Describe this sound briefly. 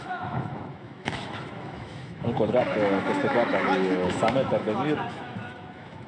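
Men's voices shouting during a kickboxing exchange.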